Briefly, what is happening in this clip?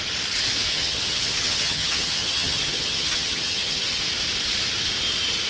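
K'NEX model roller coaster running.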